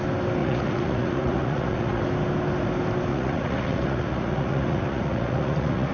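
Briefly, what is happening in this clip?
Steady low drone from the container ship Hansa Coburg under way, its engines and machinery heard across the water, with a few faint held tones in the hum.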